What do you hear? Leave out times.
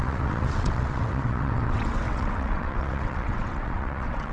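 Steady rushing and gurgling of strong river current along an aluminum boat's hull.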